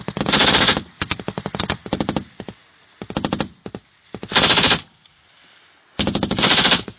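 Loud machine-gun fire in bursts: three long bursts, about half a second in, midway and near the end, with shorter strings of shots and single shots between.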